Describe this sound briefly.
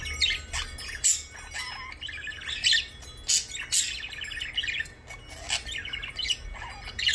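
Budgerigar chattering and warbling: a steady run of quick chirps and trills, broken by several sharp, louder chirps.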